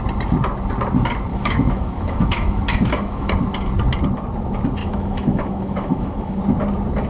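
Alpine coaster sled being hauled slowly up its lift section: a steady mechanical hum with a low tone, and irregular clicks about twice a second from the lift drive and track.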